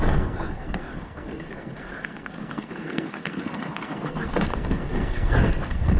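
Mountain bike on a dirt forest trail: tyre rumble and wind noise on the action camera die down about half a second in as the bike slows almost to a stop, leaving scattered light clicks and crunches, then build again near the end as it picks up speed.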